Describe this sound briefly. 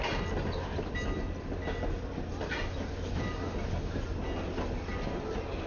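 A steam locomotive's chime whistle sounds long, loud blasts.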